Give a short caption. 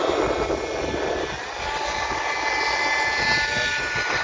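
Brushless electric motor and 16x10 three-blade propeller of a 1/3-scale radio-controlled Aerosport 103 ultralight flying overhead.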